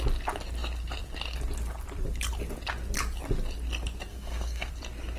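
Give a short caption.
Close-up mouth sounds of eating rice and palm butter by hand: chewing with irregular wet smacks and clicks, over a low steady hum.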